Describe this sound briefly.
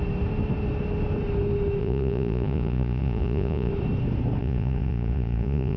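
Polaris RZR side-by-side's twin-cylinder engine running at a steady speed while driving a dirt trail.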